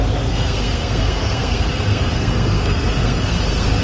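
Steady low rumble with a faint high hiss, unchanging throughout.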